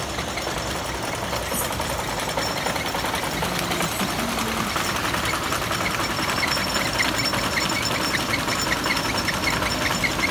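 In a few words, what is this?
engine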